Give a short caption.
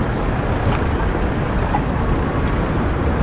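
Steady city street ambience: a continuous hum of road traffic.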